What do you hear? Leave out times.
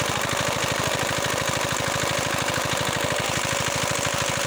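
Small engine-driven water pump running steadily, with a fast, even chugging beat.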